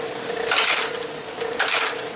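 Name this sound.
embossing machine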